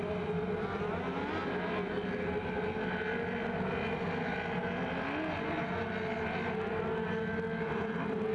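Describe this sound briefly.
Engines of several mini sprint race cars running together as a pack, their pitch rising and falling as they lap the track.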